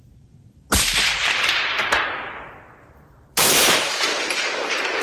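A rifle shot about a second in, its report echoing and fading over the next two seconds, with a faint sharp knock about a second after it, as of the bullet striking a steel gong downrange. Past the middle a second loud burst of noise starts abruptly and holds at full level.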